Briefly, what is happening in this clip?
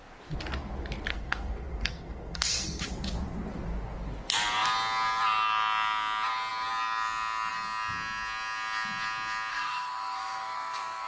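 Electric hair clippers running with a steady hum, the tone changing a little now and then.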